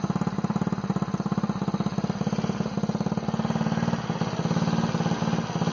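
Kuba RX-9 motorcycle engine idling steadily through its original stock exhaust, a rapid, even stream of exhaust pulses.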